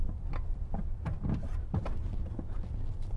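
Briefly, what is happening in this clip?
Steel MOLLE side panel being set in place and its bolts tightened with a ratchet wrench: scattered clinks and knocks of metal parts.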